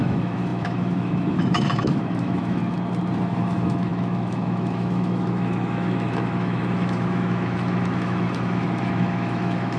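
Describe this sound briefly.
Fire engine's diesel engine running steadily, a constant low drone.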